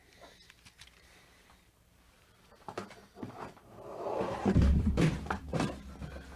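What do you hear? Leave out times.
A few clicks and knocks of objects being handled.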